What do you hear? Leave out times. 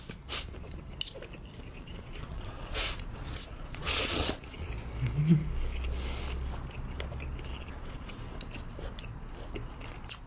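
Close-miked eating.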